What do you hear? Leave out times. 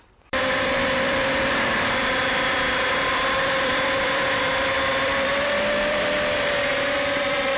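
Hermit 145 V2 micro quadcopter's motors and propellers whining in flight, heard through the HD camera mounted on the quad.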